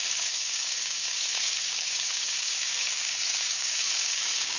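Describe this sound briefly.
Lamb steaks sizzling in hot olive oil in a frying pan.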